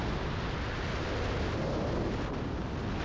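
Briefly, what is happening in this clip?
Loud, steady rush of freefall wind buffeting a skydiver's action-camera microphone.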